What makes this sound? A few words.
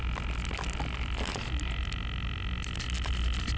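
handling noise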